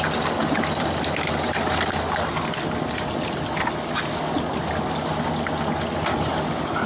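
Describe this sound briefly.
Water trickling and pouring, with scattered sharp clicks and taps throughout and a steady low hum underneath.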